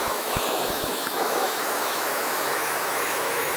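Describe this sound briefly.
Pressure-washer gun at a self-service car wash spraying a high-pressure jet onto a car's bodywork: a steady loud hiss with crackling spatter.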